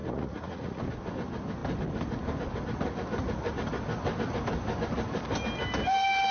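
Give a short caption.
Narrow-gauge steam locomotive hauling its carriages, heard from right behind it.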